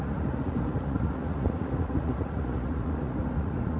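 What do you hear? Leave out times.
Steady road and engine noise of a moving vehicle travelling along a highway.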